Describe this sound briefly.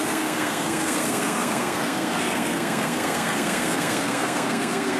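A pack of asphalt late model stock cars racing at full throttle: many V8 engines running together, loud and steady, their overlapping notes rising and falling as the cars go through the turns.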